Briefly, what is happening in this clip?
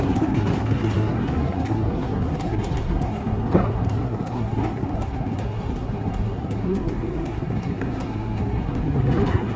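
Diesel-hauled passenger train pulling slowly out.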